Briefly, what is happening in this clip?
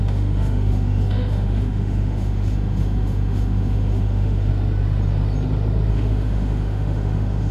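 Diesel engines of a Tata Hitachi EX70 excavator digging and loading soil and of an idling Mahindra tractor, a steady low drone.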